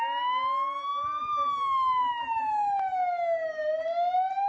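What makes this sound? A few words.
police siren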